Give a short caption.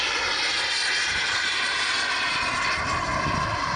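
JetCat Titan turbine of a radio-controlled model jet flying past: a loud rushing jet whoosh with a wavering, phasing sheen.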